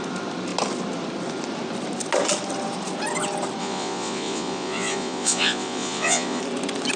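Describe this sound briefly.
A push broom sweeping concrete, with faint scratching and a few sharp knocks and clicks.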